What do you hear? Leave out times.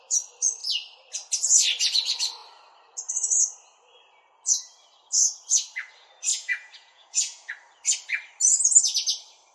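Birds chirping: many short, quick high calls one after another, with a faint steady hiss underneath.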